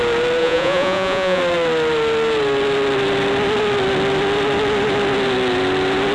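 Brushless motors and propellers of a 250-size FPV racing quadcopter whining at one steady pitch over a loud rushing noise. The pitch rises briefly about a second in, then settles lower from about two and a half seconds in.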